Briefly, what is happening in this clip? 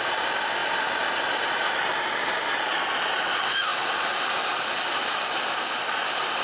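Propane torch burning with a steady hiss, heating a copper pipe joint for soldering.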